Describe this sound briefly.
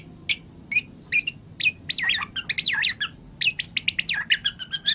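White-rumped shama singing.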